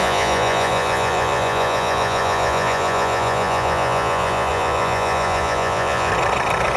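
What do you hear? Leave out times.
Radio-controlled model lifeboat's motor running steadily at cruising speed, an even drone with a high whine. Wind rumble on the microphone sits underneath.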